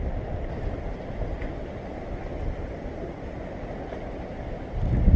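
Wind blowing across the microphone, a steady low rush with a stronger gust about five seconds in, over sea water washing against breakwater rocks.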